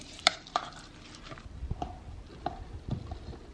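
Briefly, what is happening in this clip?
Metal spoon stirring shredded coconut and chopped pecans into thick cooked coconut-pecan frosting in a ceramic bowl: soft wet scraping with irregular clicks of the spoon against the bowl.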